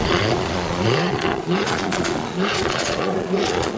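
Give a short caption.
Jaguar F-Type R's supercharged V8 exhaust revving over and over, its pitch rising and falling, with sharp cracks among the revs.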